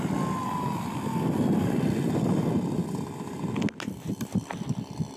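Synergy N5 nitro RC helicopter, YS 56 glow engine with a Hatori tuned pipe, running with its rotor as it descends and lands, with a falling whine about half a second in. A few sharp clicks come just past three and a half seconds in, then the sound is quieter and uneven as it sits on the ground.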